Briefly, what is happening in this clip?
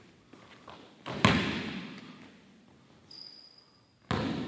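Basketball bouncing on a gym's hardwood floor.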